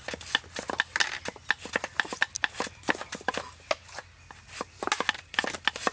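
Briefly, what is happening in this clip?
Kitchen knife slicing banana flower on a thick wooden chopping board.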